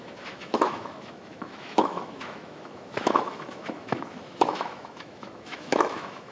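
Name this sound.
tennis rally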